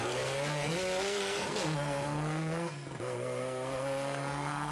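Subaru Impreza rally car's flat-four engine at full throttle, accelerating away loudly. The pitch climbs through each gear, with an upshift about two seconds in and another about three seconds in.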